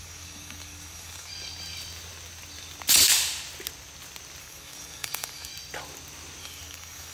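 A single shot from a PCP air rifle about three seconds in: a sharp crack that dies away over about half a second. A few faint clicks follow a couple of seconds later.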